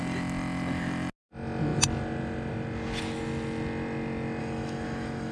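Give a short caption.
Steady low hum made of several level tones.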